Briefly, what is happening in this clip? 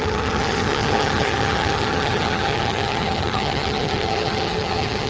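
Trolley-style shuttle bus engine running.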